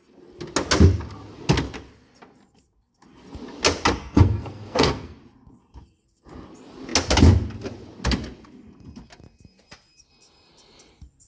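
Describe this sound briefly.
Steel drawers of a Mac Tools MB1084DT tool chest being slid open and pushed shut several times, each closing with a solid clunk.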